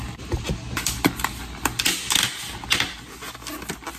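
Clear plastic cake container being handled: irregular sharp clicks and knocks of the plastic, the loudest about two seconds in, over a low steady hum.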